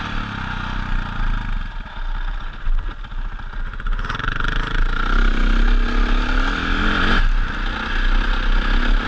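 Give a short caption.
Dirt bike engine revving hard on a steep sand hill climb, its revs rising in several surges.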